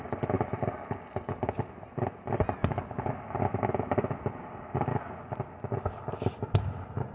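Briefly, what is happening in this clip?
Aerial fireworks display.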